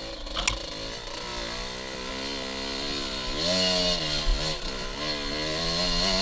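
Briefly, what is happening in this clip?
Yamaha DT 125 two-stroke single-cylinder engine heard on board while the dirt bike is ridden over rough ground, its revs rising and falling again and again as the rider opens and closes the throttle.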